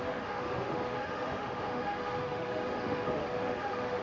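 RadRover fat-tyre electric bike on the move at steady speed: a steady whine from the hub motor over the rumble of the fat tyres on the road.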